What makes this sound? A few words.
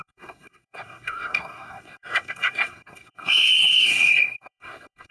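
whistle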